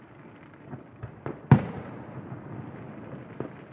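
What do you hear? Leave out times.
Aerial firework shells bursting.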